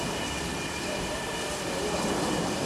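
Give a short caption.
Passenger coaches of a steam-hauled train rolling slowly past, their wheels squealing steadily on the rails.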